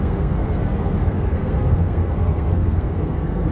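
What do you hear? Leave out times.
Steady low rumble of a 25G passenger coach running on the rails at speed, heard from inside the coach: wheel-on-rail and running noise with no distinct beats.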